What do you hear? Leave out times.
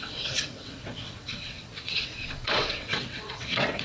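Rolled newspaper weaving tubes rustling and scraping against one another as they are twined round the stakes of a paper basket base: a few short, soft scratches.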